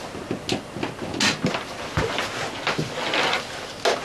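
Scattered light clicks and knocks of a plastic plug-in keyboard power adapter being picked up and handled, the sharpest click about one and a half seconds in.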